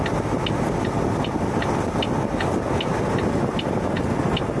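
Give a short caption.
Semi truck's diesel engine running steadily while the rig reverses into a parking spot.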